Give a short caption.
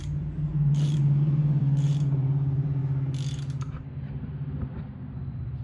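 Ratchet wrench clicking as the rear axle nut of a dirt bike is tightened.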